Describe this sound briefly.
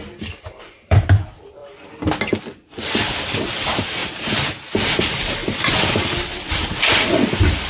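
Fork stirring a moist chicken salad in a ceramic dish.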